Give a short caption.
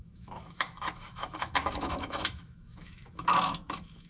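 Hand ratchet wrench clicking in short runs as fasteners on a new steering idler arm are run up, among clinks and scrapes of the steel parts being handled.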